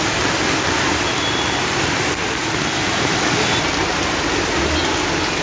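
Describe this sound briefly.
Heavy rain and floodwater rushing along a waterlogged street: a steady, dense rush of water noise.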